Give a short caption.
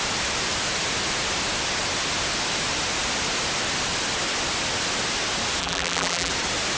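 Steady, unchanging hiss from an RTL-SDR receiver's FM demodulator tuned to 435.7 MHz, the D-Star-ONE Sparrow satellite's downlink. It is receiver noise, with no data burst standing out from it.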